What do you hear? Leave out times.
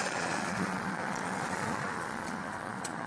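Steady car noise: a low hum under an even hiss, with a few faint ticks.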